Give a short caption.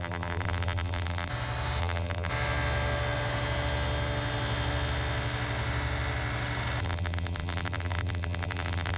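Table saw running and ripping plywood panels: a steady motor hum under a loud hissing cut.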